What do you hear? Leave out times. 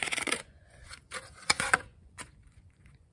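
Drawing strokes scratching across a foam board, coming in quick bursts with short pauses between them.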